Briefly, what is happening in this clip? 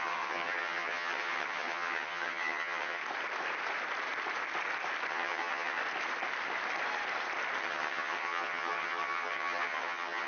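Sustained applause from a large audience.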